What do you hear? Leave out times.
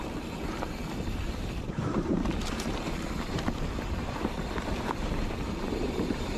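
Mountain bike riding fast downhill on a dirt trail: wind rushing over the camera microphone, mixed with tyre and rattling noise from the bike.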